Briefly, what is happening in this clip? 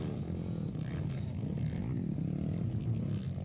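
Motocross dirt bikes' engines racing on a dirt track. The engine note keeps rising and falling as the riders rev through the course.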